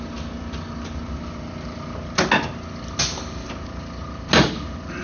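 Chiropractic adjusting table knocking and clicking as a patient shifts face down on it, with the face-cradle paper rustling briefly. There are about half a dozen sharp knocks over a low steady hum, the loudest about four and a half seconds in.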